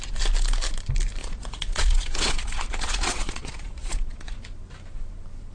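Foil wrapper of a Panini Prizm trading-card pack being torn open and crinkled by hand: a dense run of crackles that thins out after about four seconds.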